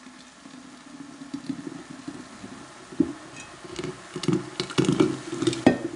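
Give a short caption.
Thick blended pineapple liquid poured into a glass pitcher, splashing irregularly.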